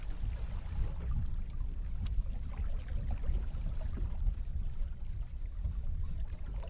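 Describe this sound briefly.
Gusty wind rumbling on the microphone, a heavy irregular low rumble, over river water moving against the boat's hull, with a few light ticks.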